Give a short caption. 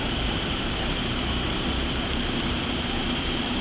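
Heavy truck tractor unit's diesel engine running steadily at low speed as it pulls a long multi-axle heavy-haul trailer with a 140-tonne load, with a continuous drone and no sudden changes.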